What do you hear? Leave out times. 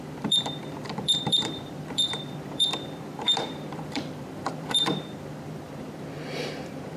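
Honeywell/Ademco Vista alarm keypad beeping at each key press: eight short high beeps at an uneven typing pace.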